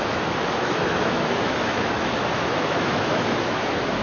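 Steady rushing noise of fast-flowing floodwater in a swollen river.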